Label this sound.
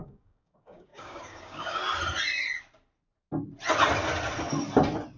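power tool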